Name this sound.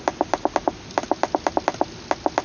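keypad button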